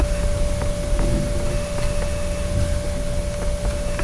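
A steady, unwavering single tone of middling pitch over a low rumble, with a few faint clicks.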